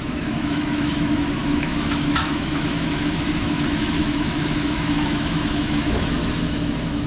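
A motor running steadily with a low, even hum under a broad hiss, with a couple of light knocks near the start and about two seconds in.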